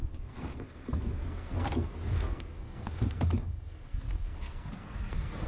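River rapids rushing, with wind buffeting the microphone in a heavy low rumble. Several short knocks and bumps in the first half come from the canoe and gear being handled and the canoe being lifted.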